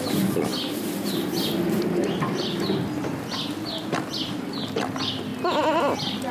Gut Adolfshof, Hämelerwald - Zicklein
Junge Ziegen gleich nach der Fütterung.
Sony-D100, int. Mic.
17 April 2022, ~17:00